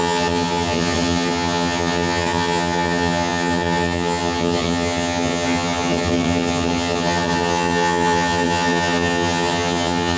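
Double-head wood CNC router running with a steady machine hum, and a high whine that comes and goes several times as the heads work the board.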